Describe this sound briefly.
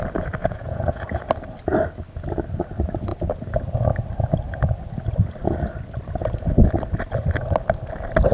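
Muffled underwater sound picked up by a submerged camera: low rumbling water movement with many scattered clicks and knocks, with no speech.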